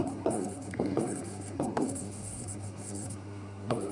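Pen writing on a board, faint: a quick run of sharp pen-tip taps and scratchy strokes over the first two seconds, a softer scratching after that, and one more tap just before the end.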